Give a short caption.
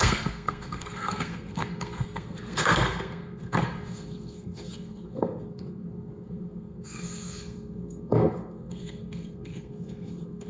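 Scattered sharp knocks and clicks as a crinkle-cut knife is handled and pressed through a steamed layer cake onto a plastic-wrapped wooden cutting board.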